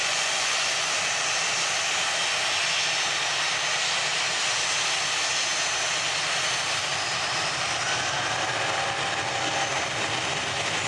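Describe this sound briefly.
Airbus A320-200 twin-engine airliner's jet engines running at high thrust on its takeoff roll.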